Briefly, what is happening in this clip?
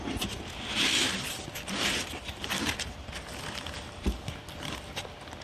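A dog eating chopped vegetables and meat from a paper plate.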